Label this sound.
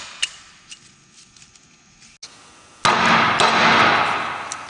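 metal parts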